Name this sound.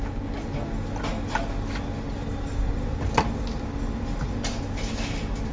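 projector parts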